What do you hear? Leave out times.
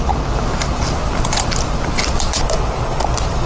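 Golden retriever gnawing a stick.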